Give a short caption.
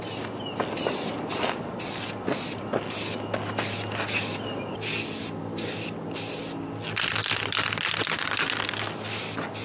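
Aerosol spray paint can spraying in dozens of short hissing bursts, with three longer sprays, as a coat of paint goes onto a radio cabinet.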